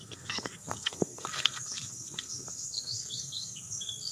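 Short wet clicks and squelches from a hooked rod being worked in a flooded mud crab burrow. From about two and a half seconds in, a small bird chirps in quick high notes.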